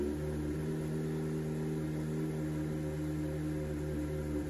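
2002 Yamaha R1's inline-four engine idling steadily just after a cold start, at a raised idle of about 1,000 to 2,500 rpm. The engine note wavers briefly near the end.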